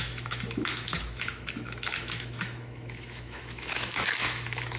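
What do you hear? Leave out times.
Plastic freeze-pop tubes crinkling and rustling as they are pulled one by one from their packaging and pushed into an insulated pitcher, with irregular small clicks and taps throughout.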